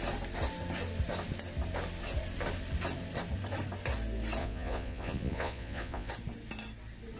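Sliced onions and red chilli powder sizzling in an iron kadai while a metal spoon stirs them, with a steady frying hiss and repeated scrapes of the spoon against the pan, a few each second. The scraping eases near the end.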